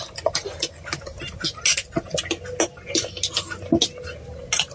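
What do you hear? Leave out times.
Metal forks clicking and scraping against steel plates as noodles are eaten.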